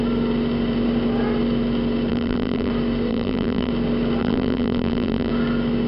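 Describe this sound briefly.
Steady low electrical hum, like an appliance or motor running, over a constant background hiss. A few faint short high chirps sit in the background.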